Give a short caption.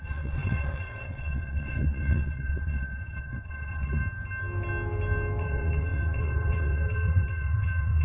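Railroad crossing bell starts ringing as the signals activate, a steady run of rapid strokes.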